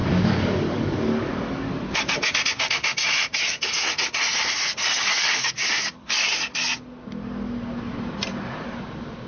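Compressed-air blow gun blasting a motorcycle starter motor's housing clean in a quick run of short hissing bursts, from about one and a half seconds in to about six and a half seconds in. Cloth rubbing and handling of the metal parts before and after.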